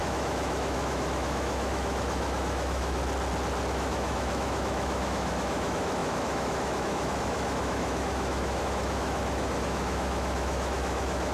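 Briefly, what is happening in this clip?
Loud, steady din of ship's engine-room machinery running, a dense continuous noise with a few steady hum tones.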